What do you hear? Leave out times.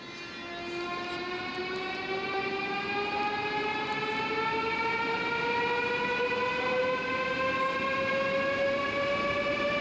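An ICE high-speed electric train pulling away from the platform. Its electric drive gives a whine of several tones that rises steadily in pitch as the train gathers speed, over the rumble of the wheels on the rails.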